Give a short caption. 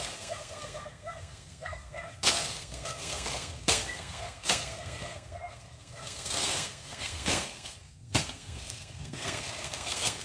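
Dry banana leaves crackling and rustling in irregular sharp snaps as they are pulled and torn from a banana plant's trunk.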